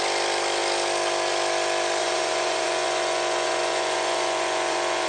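Nespresso capsule coffee machine's vibratory pump buzzing steadily as coffee pours from the spout into a mug.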